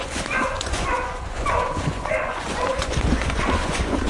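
Hunting beagle baying repeatedly, about six drawn-out calls. This is a hound giving tongue while running a rabbit's scent trail. Footsteps crunching and twigs snapping in the brush sound underneath.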